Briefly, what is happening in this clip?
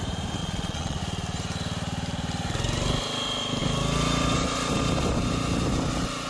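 Small engine of a tracked walk-behind cultivator running steadily as it pulls a plastic-mulch laying attachment along a potato row.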